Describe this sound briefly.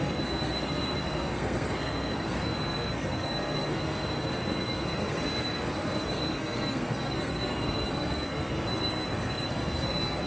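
A PP tape extrusion line running: steady machine noise from its motors and fans.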